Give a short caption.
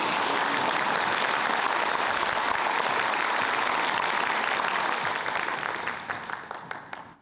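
Audience applauding.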